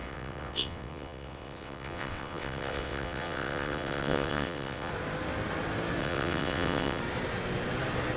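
Bajaj V15's single-cylinder 150cc engine pulling under way, slowly growing louder as the bike speeds up, over steady wind and road rush.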